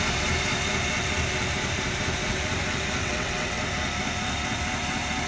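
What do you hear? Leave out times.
GMC C1500 pickup's engine idling steadily with the hood up.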